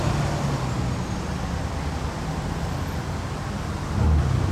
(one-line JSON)
{"description": "a 24 hour soundscape of this intersection, where gentrification is visible as well as audiable", "latitude": "53.55", "longitude": "9.96", "altitude": "17", "timezone": "Europe/Berlin"}